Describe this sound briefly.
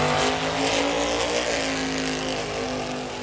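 Drag-racing car launching off the starting line at full throttle and accelerating away down the strip.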